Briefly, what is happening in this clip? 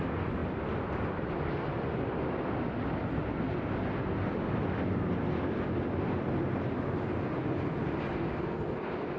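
Jet airliner coming in to land.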